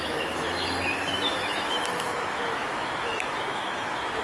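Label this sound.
songbird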